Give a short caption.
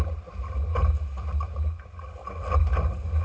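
The Futura trimaran's bow cutting through choppy water under sail: irregular splashes and slaps of water against the hull over a steady low wind rumble on the microphone.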